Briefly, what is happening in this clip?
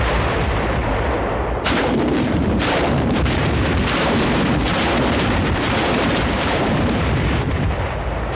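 Demolition rockets exploding on beach obstacles: a continuous rumble of blasts.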